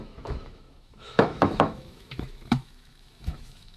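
A run of sharp knocks and clacks of hard things being handled in a kitchen, about eight in all, with three in quick succession about one and a half seconds in.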